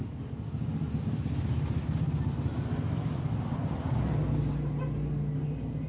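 A motor vehicle engine runs steadily, getting louder for a moment about one and a half seconds in and again about halfway through.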